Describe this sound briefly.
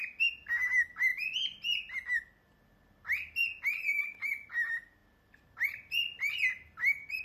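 Cockatiel singing.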